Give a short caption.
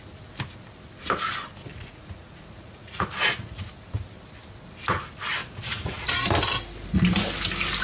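Knife cutting shiitake mushrooms on a plastic cutting board.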